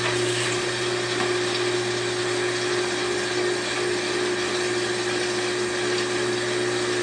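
Front-loading washing machine on its final spin cycle, the drum turning at high speed with a steady whir and a constant hum.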